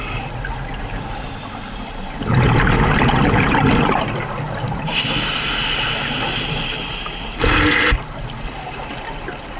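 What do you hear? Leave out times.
Scuba diver breathing through a regulator underwater.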